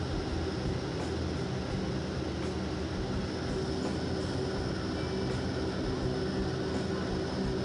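Steady airliner cabin drone heard from a window seat: engine hum and rushing air, loud and unchanging, with a low steady hum running under it.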